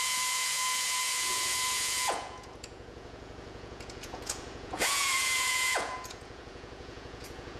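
Air ratchet running with a steady high whine and air hiss while spinning out a spark plug, stopping a couple of seconds in, then a second short burst of about a second, with a few light clicks between.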